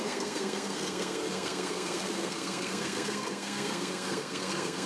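Small 90cc youth ATV's engine running loud and steady.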